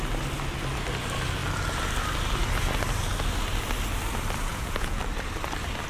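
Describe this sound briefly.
Traffic on a rain-wet street.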